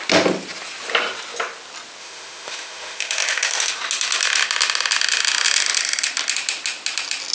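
Hot glue gun laying glue around a speaker's voice coil: a knock as it is picked up and set in place, then from about three seconds in a rapid run of small clicks with a faint rasp as the trigger is worked and the nozzle drawn around the coil.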